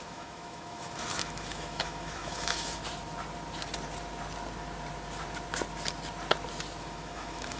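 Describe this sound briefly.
Oracle cards dealt one at a time from a hand-held deck onto a tabletop. Each lands with a short, sharp tap at uneven intervals, several in all, over a faint steady hum.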